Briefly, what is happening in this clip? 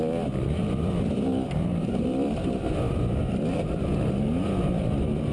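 Off-road dirt bike engine heard close up from on board, revving up and down continuously as the throttle is worked along a rough trail.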